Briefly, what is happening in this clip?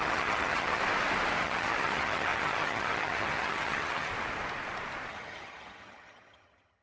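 Audience applauding steadily.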